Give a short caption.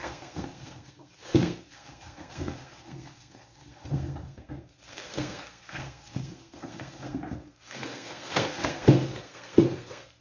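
Thin plastic bags and disposable plastic gloves crinkling and rustling in irregular bursts as hands open the bags and pack blocks of white cheese into them.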